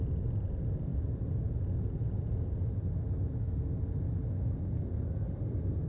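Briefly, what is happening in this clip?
Embraer E195's CF34 turbofan engines at takeoff thrust, heard inside the cabin by the wing: a loud, steady roar with deep rumble through the takeoff roll, liftoff and initial climb.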